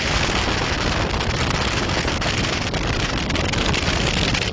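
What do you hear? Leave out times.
Wind rushing over the microphone of a BMW F800GS motorcycle under way, mixed with the bike's running noise.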